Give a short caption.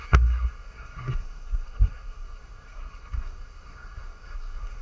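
Paddling an inflatable kayak on calm water: water sounds and low rumbling.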